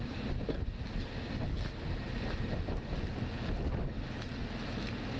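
Gusty wind buffeting the camera's microphone: a steady, loud, low rumble with no other distinct sound.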